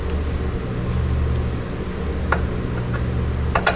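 Steady low hum with a few sharp clicks from a hand screwdriver and plastic sun-visor mount being worked at the truck's roof: one about two and a half seconds in, then a quick cluster of three near the end.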